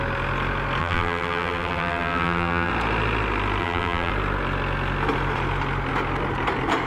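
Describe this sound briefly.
Hyster forklift's engine running as it is driven and turned, its speed rising and falling several times.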